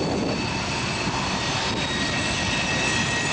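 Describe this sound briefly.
Loaded freight cars of a trash train rolling past on a tight curve, a steady rumble of wheels on rail with the wheels squealing in several high, steady tones that change pitch now and then.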